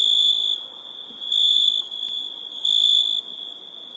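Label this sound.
cricket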